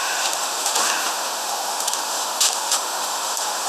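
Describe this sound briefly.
Birds at a platform feeder of sunflower seeds.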